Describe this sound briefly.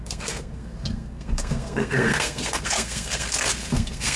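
Trading cards and pack wrappers being handled by hand.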